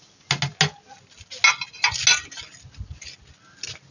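White ceramic plates clinking as they are set down on stacked plates and charger plates: four sharp clinks in the first two and a half seconds, then a few fainter knocks.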